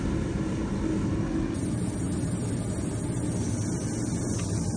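Steady roar of a blacksmith's shop with no hammer blows. Its tone shifts slightly a little under two seconds in.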